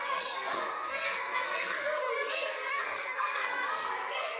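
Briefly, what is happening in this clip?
A classroom full of children talking and shouting at once, many overlapping voices in a steady hubbub.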